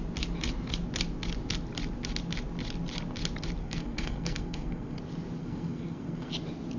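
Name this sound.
hand tool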